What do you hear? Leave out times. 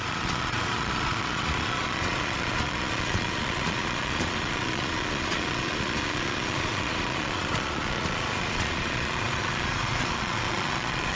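Small engine running steadily, the hydraulic power unit feeding the rescue crew's hoses and cutting tools.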